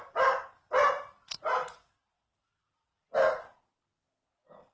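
A dog barking: four quick barks in the first two seconds, another about three and a half seconds in, and a faint one near the end.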